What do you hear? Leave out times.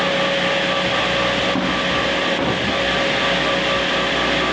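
Electric workshop machine running steadily, a constant motor noise with a steady whine.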